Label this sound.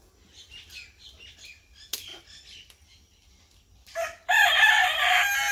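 rooster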